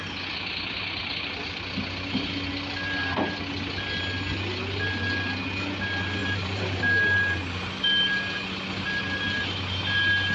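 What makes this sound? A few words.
reversing alarm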